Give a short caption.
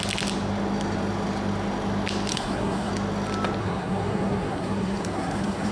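A can and a wrapped chocolate bar knocked and tapped against a steel cold plate as they are picked up and set down.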